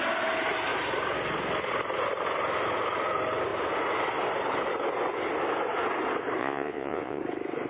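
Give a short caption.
Helicopter in flight overhead.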